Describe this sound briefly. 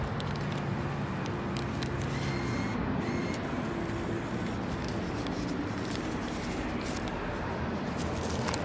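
Steady low mechanical hum, with the crackle and rustle of paper dollar bills being leafed through in a wallet.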